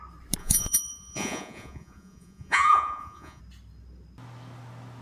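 Small puppy yapping: two short, high barks that drop in pitch, a few seconds apart, with sharp clicks and a brief metallic ring between them.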